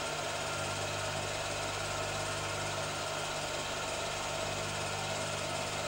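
A steady low hum with hiss that does not change at all, even as race cars pass in the picture: constant machine or electrical background noise rather than the sound of a passing car.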